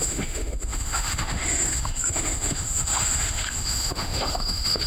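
Wind buffeting the microphone: a steady low rumble, with a steady high-pitched whine in the background.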